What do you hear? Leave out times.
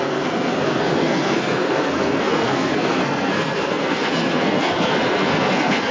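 A freight train of bogie tank wagons rolling past at close range, wheels rumbling on the rails.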